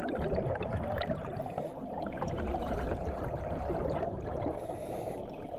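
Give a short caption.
Diver breathing in a surface-supplied Kirby Morgan diving helmet underwater: exhaust bubbles rush and gurgle out in irregular bursts over a deep rumble.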